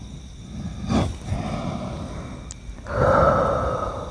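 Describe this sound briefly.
A man's heavy, forceful breathing.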